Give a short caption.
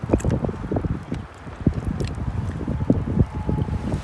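Close-up eating noises: chewing and mouth smacks, an irregular run of soft clicks, with a few sharper clicks among them.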